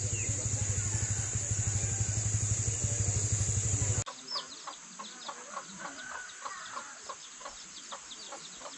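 A small engine running steadily with a fast pulse, cut off abruptly about three and a half seconds in. After that, much quieter, chickens clucking with short repeated calls.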